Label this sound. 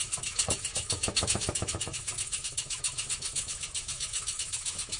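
paint mixer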